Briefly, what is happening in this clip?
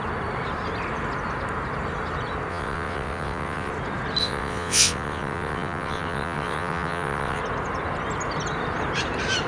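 Steady low hum of a distant idling diesel locomotive standing at a signal, with a few short harsh bird calls and one sharp click over it.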